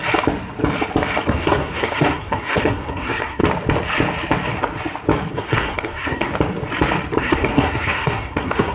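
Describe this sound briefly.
Fireworks going off in a dense, continuous stream of rapid crackles and pops.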